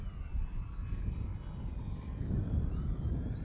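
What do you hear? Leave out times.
An electric RC model plane's motor and propeller whine faintly overhead, rising and falling in pitch as it flies past, under a low rumble.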